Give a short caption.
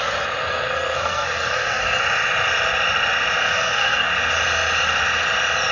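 Radio-controlled Huina excavator's electric motors and gearboxes whirring steadily as it slews and works its boom and bucket.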